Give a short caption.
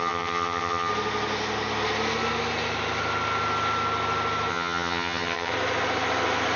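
Morbark 3800XL Wood Hog tracked grinder's diesel engine running steadily.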